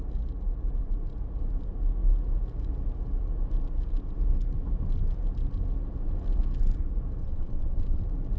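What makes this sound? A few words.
car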